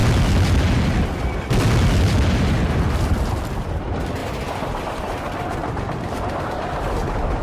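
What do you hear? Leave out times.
Battle sound of a war film: dense rapid gunfire throughout, with two much louder explosions.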